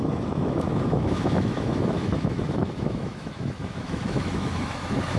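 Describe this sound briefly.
Freightliner Business Class M2 service truck's Mercedes-Benz MBE 900 7.2 L inline-six diesel running as the truck drives slowly and turns.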